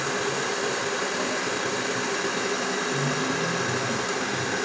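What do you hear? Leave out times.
Hodekt electric kettle heating water: a steady rushing hiss.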